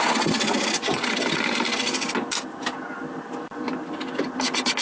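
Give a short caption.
A hand scraper rasping glued paper backing off the back of a wooden picture frame in quiet, repeated scraping strokes.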